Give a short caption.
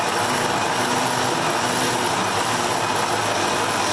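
Electric countertop blender running at full speed, grinding soaked ginger and garlic with a little water into a paste.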